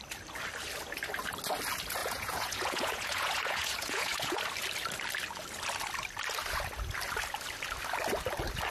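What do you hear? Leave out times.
Muddy water splashing and sloshing as a person wades and gropes by hand in a shallow pond, in irregular bursts.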